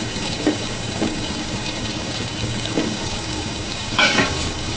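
Drumsticks, tomato and onion sizzling gently in a pan as raw mango pieces are added, with a few soft knocks and one sharp clatter about four seconds in.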